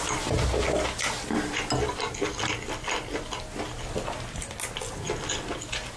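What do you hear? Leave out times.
Close-miked chewing and wet mouth sounds of someone eating sauced seafood, with many small lip smacks and clicks.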